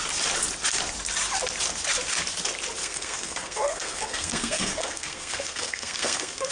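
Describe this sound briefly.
Four-week-old schnauzer puppies eating their first solid food from steel bowls: many small clicks and smacks of mouths in the food, with short squeaks scattered throughout.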